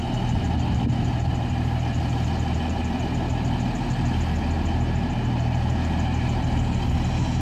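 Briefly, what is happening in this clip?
NMBS class 41 diesel multiple unit idling at a platform: a steady low engine drone.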